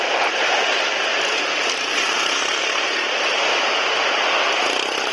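Pit bike engines running hard at high revs, heard from on board as a steady, dense drone.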